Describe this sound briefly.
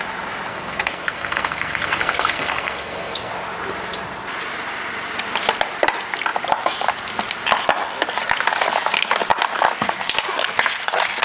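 A car tyre rolling slowly over food and plastic objects on concrete and crushing them, heard as several separate bursts of crunching and crackling.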